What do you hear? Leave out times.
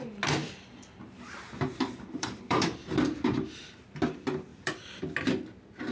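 Irregular sharp plastic clicks and knocks, about a dozen, as a screwdriver pries the plastic bottom kick panel off a front-loading washing machine and its clips come loose.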